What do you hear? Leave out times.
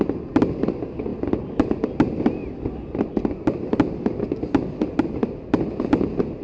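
Fireworks display.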